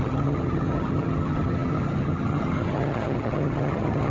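Bajaj Pulsar NS 125's single-cylinder engine running at a steady pace under way, a low even drone whose upper notes fade out about three seconds in.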